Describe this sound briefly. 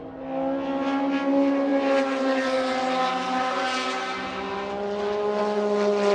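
Racing prototype's engine under acceleration.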